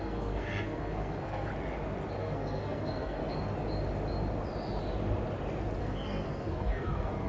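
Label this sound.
mallard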